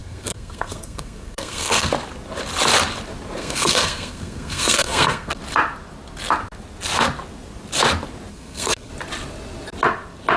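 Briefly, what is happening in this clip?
Kitchen knife chopping vegetables on a plastic cutting board, first scallion whites.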